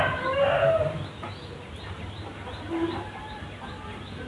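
A rooster crowing, the call ending about a second in, followed by faint repeated bird chirps.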